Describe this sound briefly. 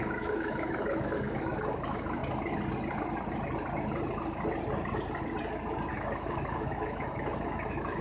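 IMT 558 tractor engine running steadily under load in third gear, pulling a high-speed mower through tall grass.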